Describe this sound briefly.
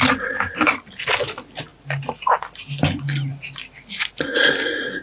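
Close-miked eating of buttered boiled seafood: blue crab shells cracked and pulled apart by hand, with wet squishing, crunching and chewing. Many clicks and crackles follow one another throughout.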